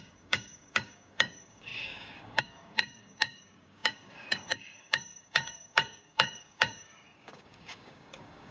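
Hammer striking a Land Rover Discovery 3's old rear brake disc to loosen it from the hub, a sharp metallic clang with a short ring about twice a second. The strikes stop a little past seven seconds in.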